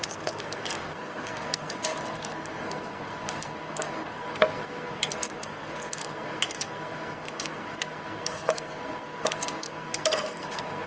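Metal kitchen tongs clicking and tapping against a nonstick frying pan and plate, irregular sharp clicks over a steady hiss.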